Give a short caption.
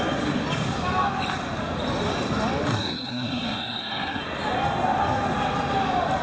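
Volleyball play in a large gym: the ball is struck again and again by hands and hits the floor, in short knocks and slaps, amid players' calls and shouts and spectators' voices that carry around the hall.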